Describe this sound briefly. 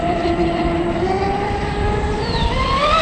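Oxidean Animal 2 RC boat running on the lake, its motor whine dipping slightly.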